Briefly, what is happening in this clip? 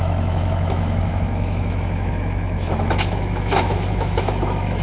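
Compact excavator's diesel engine running steadily.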